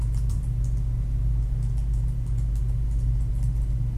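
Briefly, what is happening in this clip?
Computer keyboard keystrokes, faint scattered clicks as text is typed, over a steady low electrical hum.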